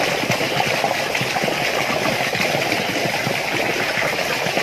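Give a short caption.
Water running steadily from a hose and splashing into a drum.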